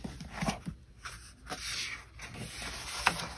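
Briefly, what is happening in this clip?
Pages of a hardcover picture book turned by hand: faint paper rustling and sliding as the cover and endpaper are flipped over.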